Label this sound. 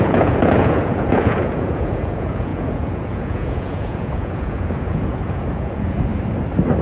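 fireworks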